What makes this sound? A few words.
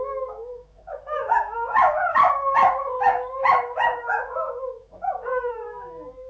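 dog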